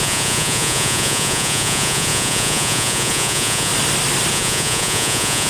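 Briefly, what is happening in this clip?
Large vertical band sawmill running, its blade sawing lengthwise through a big trembesi (rain tree) log as the carriage feeds it, cutting a 10 cm thick slab. The noise is loud and steady.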